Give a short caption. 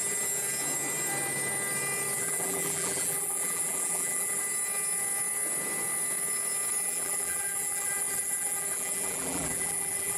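Stone CNC router spindle running with a steady high whine while its cutter grinds into a stone slab under a water coolant spray.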